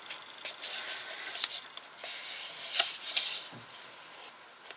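Paper and card being handled and rubbed against each other: faint rustling swishes, two longer rubs about a second in and again from about two to nearly four seconds, with a few light clicks.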